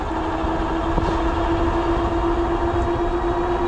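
ENGWE L20 e-bike's electric hub motor whining under full throttle, a steady tone that creeps slowly upward in pitch as the bike gathers speed, over a low rumble.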